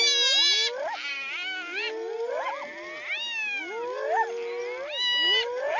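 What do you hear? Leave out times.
Spotted hyenas calling all together as they mob lions on a kill. Many overlapping whoops and whines swoop up and down in pitch.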